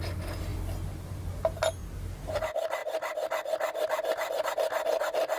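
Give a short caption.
Fine-toothed hand saw (jeweler's saw) cutting a 1.5 mm brass sheet in rapid, even strokes, with a thin metallic ring from the blade.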